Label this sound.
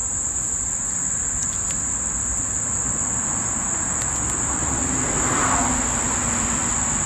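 insects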